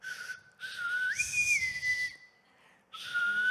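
A woman whistling a call twice through pursed lips, with breathy air noise. Each call starts on a low note, jumps up, then steps down to a held middle note. It imitates a finger whistle used to call children home.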